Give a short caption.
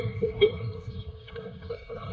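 A metal neck bell on a moving camel clanking.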